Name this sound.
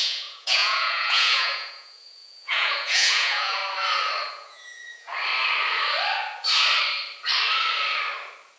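animal calls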